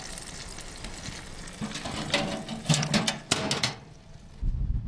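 Chicken sizzling in the oven of a wood-fired stove, then a quick run of ringing metallic clanks as the oven is handled and closed. The sizzle cuts off about three and a half seconds in, and wind rumbles on the microphone near the end.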